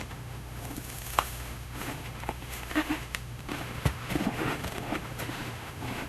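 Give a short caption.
Rubber-gloved hands squeezing and rubbing Scrub Daddy sponges in a bucket of powder-and-liquid cleanser paste: faint squishing and crackling with scattered sharp clicks.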